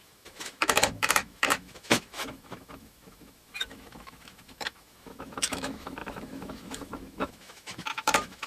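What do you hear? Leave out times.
Irregular metallic clicking and clinking from hand tools on a steel tube fitted over the gearbox shaft, as a ball bearing is seated in an aluminium gearbox casing. The clicks come in quick clusters with short pauses between them.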